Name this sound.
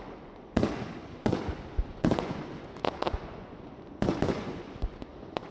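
fireworks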